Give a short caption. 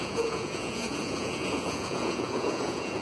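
Herzog ballast hopper cars of a freight train passing close by at speed: a steady, unbroken rush and rumble of steel wheels on the rails.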